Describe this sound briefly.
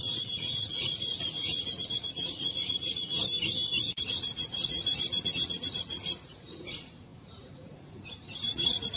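Female ultramarine grosbeak (azulão) calling: a high, fast-pulsed chatter of many rapid notes.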